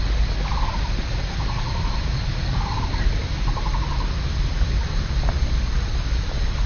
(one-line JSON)
{"title": "Tianmu, Shilin District - Cicadas and Frogs", "date": "2012-06-23 08:37:00", "description": "walking in the Hiking trails, Cicadas, Frogs, Sony PCM D50 + Soundman OKM II", "latitude": "25.13", "longitude": "121.54", "altitude": "180", "timezone": "Asia/Taipei"}